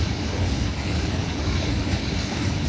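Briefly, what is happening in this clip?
Freight cars of a long manifest train rolling past at speed: a steady, loud rumble of steel wheels on the rails with a clickety-clack.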